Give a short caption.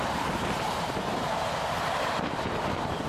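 DB Schenker Class 67 diesel locomotive (two-stroke V12) running through the station at speed with a freight train, its engine note growing louder as it approaches.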